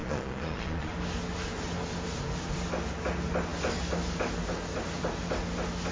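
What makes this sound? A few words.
paintbrush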